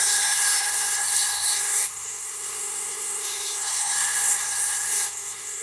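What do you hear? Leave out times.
Dremel rotary tool with a carbide cutting bit running at a steady high whine while it grinds a sharpening choil into a steel knife blade. It cuts in short passes.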